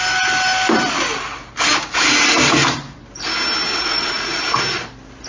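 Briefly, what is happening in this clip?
DeWalt cordless drill-driver driving screws into a foosball table's frame in several short runs.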